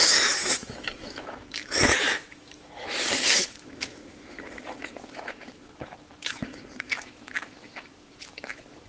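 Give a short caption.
Close-up mouth sounds of a person eating instant ramen noodles.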